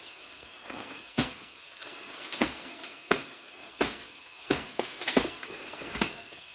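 Palm fronds being cut and snapped: about a dozen sharp, irregular chops and cracks, roughly one or two a second, over a steady high hiss.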